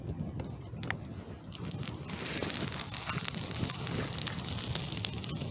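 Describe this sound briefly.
Flames crackling on a burning cardboard model truck, with a few sharp pops.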